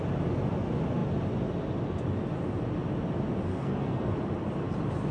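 Steady road noise inside a car cabin at motorway speed: a constant rumble of tyres on the road and engine drone.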